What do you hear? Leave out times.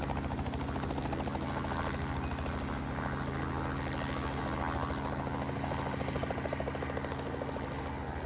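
Helicopter taking off: engine and rotor running loud and steady, with a rapid beat of the blades.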